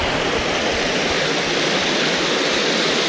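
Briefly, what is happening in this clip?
A fast-flowing river rushing over rocks.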